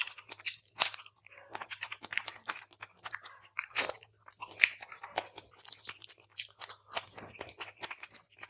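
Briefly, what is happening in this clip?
Close-miked chewing and crunching of fried quail: many sharp, irregular crunches as the meat and small bones are bitten and chewed.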